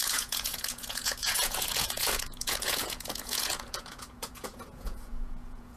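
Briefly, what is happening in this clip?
Foil trading-card pack wrapper crinkling and tearing as it is ripped open and crumpled.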